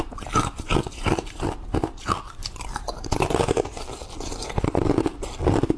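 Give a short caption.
Clear ice being bitten and crunched in the mouth, close to a clip-on microphone.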